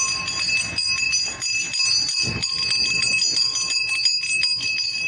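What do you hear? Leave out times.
A bell rung rapidly and without pause, its clear ringing tones held steady, with a low rumble underneath.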